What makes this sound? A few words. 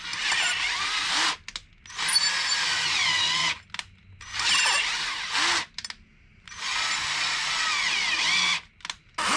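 cordless drill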